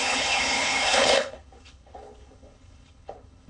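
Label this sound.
electric screwdriver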